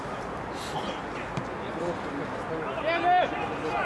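Men's voices calling out across an outdoor football pitch, with one loud, high-pitched shout about three seconds in.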